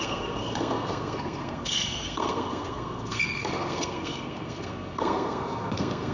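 Tennis rally on an indoor hard court: racquet strikes and ball bounces about once a second, with short squeaks of players' shoes on the court between them.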